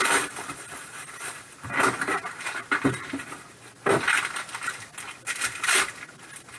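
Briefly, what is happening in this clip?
Hands handling trading card packaging: a pack scraped out of a cardboard box and a foil card pack rustling and crinkling, in about five short bursts.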